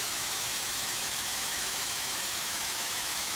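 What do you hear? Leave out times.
NSW C38-class steam locomotive 3801 standing and venting steam from around its front end: a loud, steady hiss.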